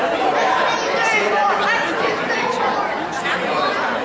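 Chatter of many people talking at once in a large hall, with a voice speaking Thai over it.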